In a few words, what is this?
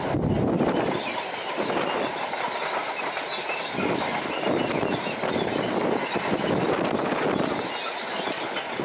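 freight train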